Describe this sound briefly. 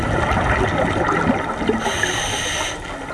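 Scuba diver breathing through a regulator underwater.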